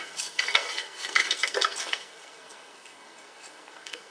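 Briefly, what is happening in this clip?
Crisp fried potato fingers clattering and scraping as they are tipped out of a stainless steel colander onto a serving plate.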